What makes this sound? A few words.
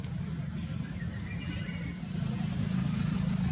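vehicle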